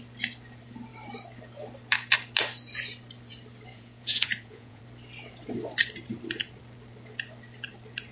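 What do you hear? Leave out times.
Sharp clicks and light rattles of small plastic model railway hopper car parts being handled and pressed together.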